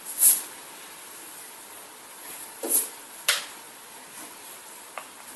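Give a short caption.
A person taking about four short, sharp breaths close to the microphone.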